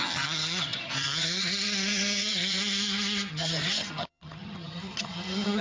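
Small two-stroke motocross bikes racing on the track, their engines revving up and down as the riders work through the gears. The sound cuts out completely for a moment about four seconds in.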